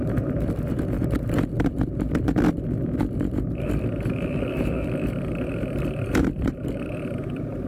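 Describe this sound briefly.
Steady low wind and road rumble on a handlebar-mounted camera's microphone while a bicycle is ridden along a street, broken by sharp knocks and rattles from bumps.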